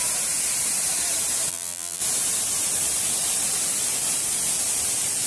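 Waterfall in heavy rainy-season flow, a steady rushing hiss of falling water and spray heard close to the cascade. It cuts off abruptly just before the end.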